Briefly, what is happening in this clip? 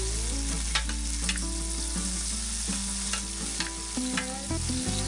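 Onion, garlic and tomato sizzling in hot oil in a nonstick skillet, stirred with a kitchen spoon that clicks and scrapes against the pan now and then. A steady low hum runs underneath.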